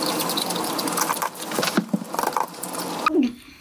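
A person chewing a chicken nugget close to the microphone, munching with small wet clicks and smacks for about three seconds before it stops.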